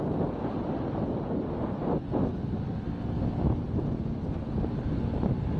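Motorcycle riding along with wind buffeting the action camera's microphone, loud and steady, and the bike's engine running underneath.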